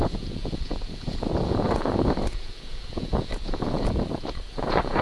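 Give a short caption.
Uneven rumbling handling and wind noise on a body-worn camera's microphone as the wearer moves about.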